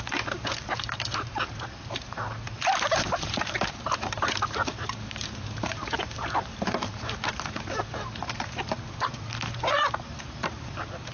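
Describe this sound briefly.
A flock of chickens feeding from a foil tray: clucking and many quick pecking clicks.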